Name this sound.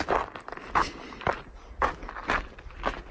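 footsteps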